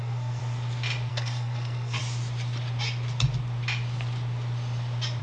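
Soft clicks and rustles of a stack of Pokémon trading cards being handled and set aside, with one small knock about three seconds in, over a steady low hum.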